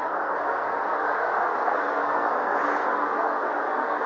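Steady rushing of a shallow river flowing over stones, an even noise that does not change.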